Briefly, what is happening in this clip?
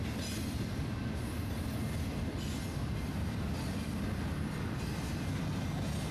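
BNSF double-stack intermodal freight cars rolling past: a steady rumble of steel wheels on rail with scattered clicks from the trucks.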